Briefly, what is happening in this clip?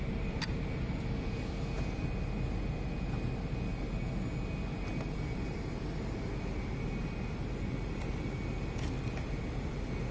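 Steady drone of running workshop machinery with a thin high whine.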